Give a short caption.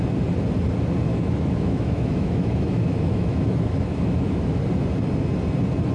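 Jet airliner engines and airflow heard from inside the passenger cabin during the climb after takeoff: a steady, even noise with a faint high whine held over it.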